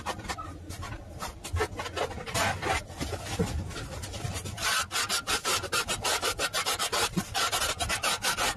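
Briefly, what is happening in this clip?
Trowel scraping and spreading tile adhesive on a wall in quick repeated strokes.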